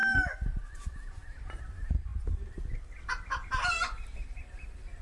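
Chickens clucking, with a burst of hen calls about three to four seconds in. Dull knocks of bowls and paneer being handled come and go underneath.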